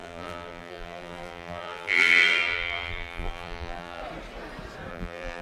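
Gym scoreboard buzzer sounding once, loud, for just under a second about two seconds in, over the hall's chatter and a few ball bounces.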